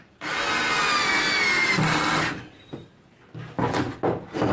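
Cordless screwdriver driving a screw into a wooden board: its motor runs for about two seconds, the whine dropping slightly in pitch as the screw goes in. A few short knocks of wood being handled follow near the end.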